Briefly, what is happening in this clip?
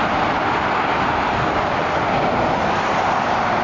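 Steady motorway traffic: tyre noise of lorries and cars passing below, with a steady hum from a passing vehicle now and then.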